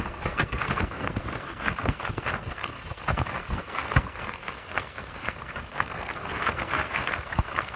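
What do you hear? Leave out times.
Strong wind buffeting a smartphone's microphone in uneven gusts, over the steady rushing hiss of choppy, fast-running tidal water.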